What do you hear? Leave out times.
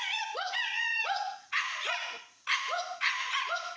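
A woman imitating a dog with a quick run of barks, mixed with a dog's own barks and yips in reply.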